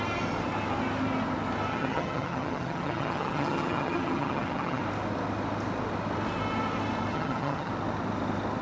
Baltic Square, Gateshead, UK - Sunday morning by Gateshead Millennium Bridge
Recorded on a handheld Tascan DR-05 stood next to the Gateshead Millenium Bridge. Noise of busker and Sunday market can be heard from the Newcastle side of the River Tyne.
England, United Kingdom